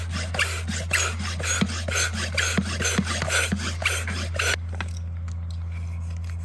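Hand-pumped bolt-hole blower worked in quick strokes, about two a second, each stroke a hiss of air blasting rock dust out of a freshly drilled bolt hole. The pumping stops about four and a half seconds in.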